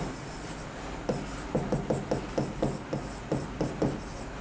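Marker pen writing on a whiteboard: a quick run of short rubbing strokes as the letters are drawn, closer together from about a second in.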